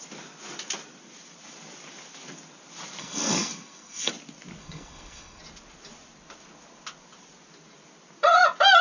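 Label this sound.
rooster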